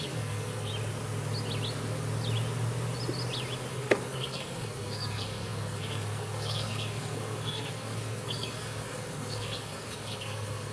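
Honey bees buzzing around an opened hive, a steady low hum. A single sharp click sounds about four seconds in.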